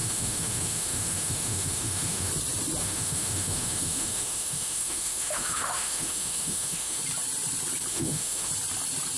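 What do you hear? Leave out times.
Tap water running steadily into a sink, a constant hiss.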